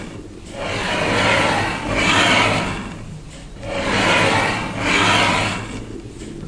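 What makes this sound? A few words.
rubbing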